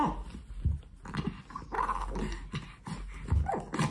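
Baby making short, excited grunts and squeals, several separate bursts with gaps between them, along with a couple of soft low thumps.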